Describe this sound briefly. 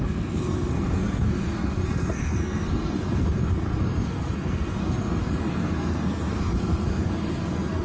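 Steady drone of ground power equipment running beside a parked Avro Vulcan, whose engines are not running.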